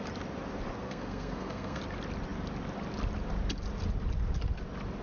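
Wind buffeting the microphone on a small boat on open water, gusting louder about three seconds in, with scattered small clicks and knocks.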